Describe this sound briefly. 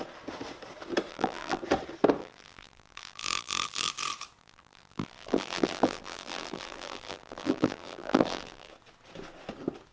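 A cloth rag rubbing and scrubbing inside the plastic cup holder of a car's center console, with scattered knocks and scrapes as the plastic piece is handled, while lacquer-loosened grime is wiped out.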